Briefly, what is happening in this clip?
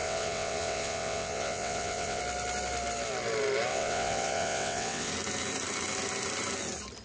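Small electric motor of a watchmaker's lathe whining as it spins a screw held in its collet.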